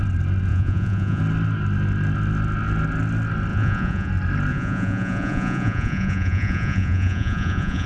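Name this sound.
ATV engine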